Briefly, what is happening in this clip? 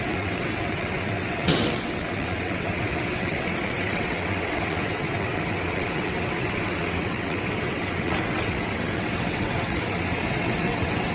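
ZJ-2500 container sterilizing machine running with its chain conveyor, a steady mechanical noise.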